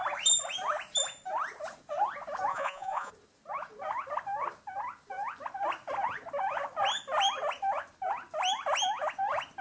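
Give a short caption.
Guinea pigs wheeking: rapid strings of high squeaks.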